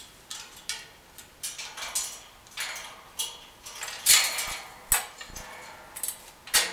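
Female eclectus parrot moving about a metal cage: irregular clicks and taps of beak and feet against the bars, perches and toys, with a couple of louder knocks about four seconds in and near the end.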